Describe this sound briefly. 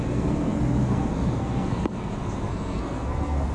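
City street traffic.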